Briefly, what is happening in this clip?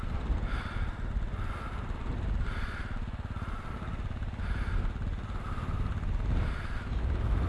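Adventure motorcycle engine running as the bike rides slowly over a stony riverbed, its speed rising and falling, with stones knocking under the tyres.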